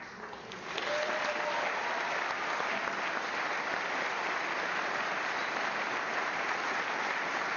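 Audience in a large hall applauding, building up about half a second in and then holding steady.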